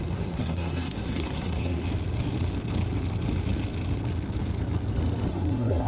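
12-volt Yamaha Raptor 700R ride-on toy ATV driving over asphalt: a steady whir of its battery-powered electric drive and the rumble of its wheels on the pavement.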